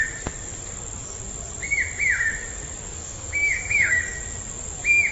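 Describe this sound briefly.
Dusk ambience.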